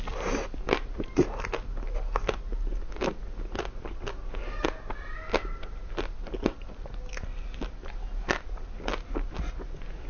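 A person chewing a crisp black food close to a clip-on microphone. Irregular crisp crunches come a few times a second.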